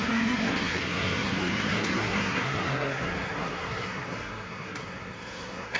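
Road traffic noise with a motor vehicle engine running steadily, slowly fading in the second half. A single sharp click about five and a half seconds in.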